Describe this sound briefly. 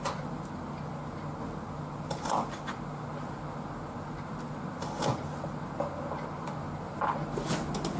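Kitchen knife dicing a carrot on a cutting board.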